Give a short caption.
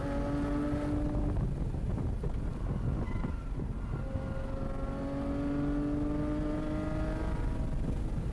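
Porsche Cayman GT4's flat-six, enlarged to 4.5 litres and running catless headers with an X-pipe, driven hard on track with loud wind and road noise at speed.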